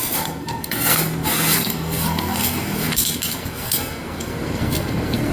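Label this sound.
pipe cutter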